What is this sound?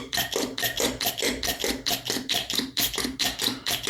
Sound effects > Objects / House appliances
FOLYProp-Blue Snowball Microphone, CU Shampoo, Soap Pump, Rapid Pumping Nicholas Judy TDC
A shampoo or soap pump pumping rapidly.
Blue-brand, rapid